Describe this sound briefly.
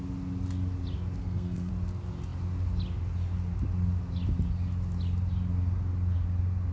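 Willow stems and leaves rustling as they are stripped and snipped by hand, over a steady low machine hum.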